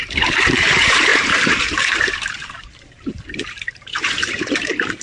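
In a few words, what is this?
water splashing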